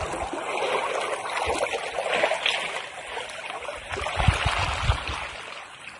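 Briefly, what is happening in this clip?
Small sea waves washing in over shoreline rocks and pebbles and draining back.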